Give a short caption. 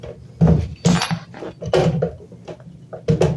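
Pliers knocking and clinking against small sheet-metal parts in about six irregular sharp clicks as knockout rings are twisted and broken off.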